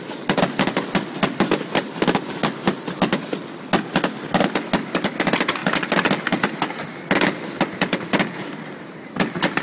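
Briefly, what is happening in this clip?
Aerial fireworks display.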